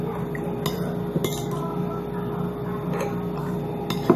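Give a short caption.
Spoon clinking and scraping against a ceramic bowl while scooping food: a string of short clinks.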